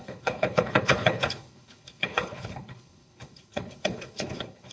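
A stuck rear disc-brake caliper on a 2017 Honda Civic being wiggled and pried by hand against the rotor: bursts of metal clattering, knocking and scraping. The bursts come in clusters, the longest in the first second and a half.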